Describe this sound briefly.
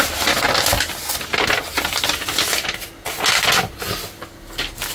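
Paper envelope and plastic sleeve rustling and crinkling as a booklet is pulled out and unwrapped by hand.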